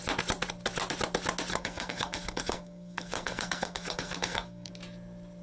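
Tarot deck being shuffled by hand: a fast run of card flicks for about two and a half seconds, a short break, then a second run that stops about a second before the end.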